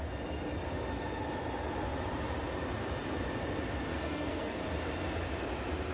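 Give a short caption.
São Paulo Metro train at a platform.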